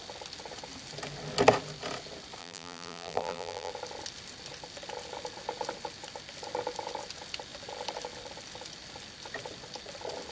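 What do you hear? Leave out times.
Underwater crackle of a rocky sea floor heard through a camera housing.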